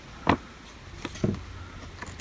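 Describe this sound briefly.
A folded paper quick-start guide being handled and opened out.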